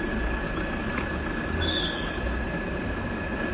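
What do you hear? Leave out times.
A drill with a twist bit boring through flat steel bar: a steady high motor whine.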